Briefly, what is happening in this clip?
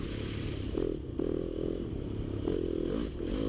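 Yamaha dirt bike engine running loud under constantly changing throttle on a rough trail, revving up and down, with knocks and clatter from the bike bouncing over the ground.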